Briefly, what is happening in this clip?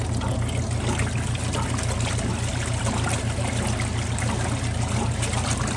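Kuppet portable washing machine running: a steady motor hum with water trickling.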